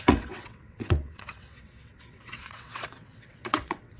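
A deck of oracle cards and its box handled on a tabletop: two sharp knocks about a quarter of a second and a second in as they are set down, then a few lighter clicks of cards near the end.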